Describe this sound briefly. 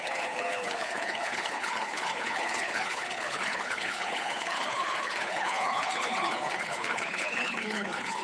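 Large theatre audience cheering and shouting.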